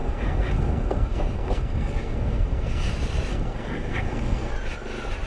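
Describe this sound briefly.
Motorcycle riding slowly across a wooden-decked suspension bridge and onto a rocky track: engine and tyre noise under heavy wind rumble on the microphone.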